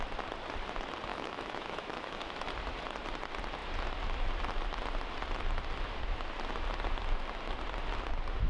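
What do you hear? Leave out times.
Heavy rain falling and pattering steadily, with surges of low rumble now and then.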